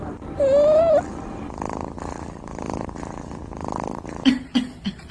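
A kitten gives one short mew, then purrs steadily for a couple of seconds; a few sharp clicks come near the end.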